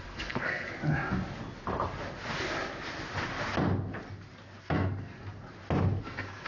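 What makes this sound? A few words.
hammer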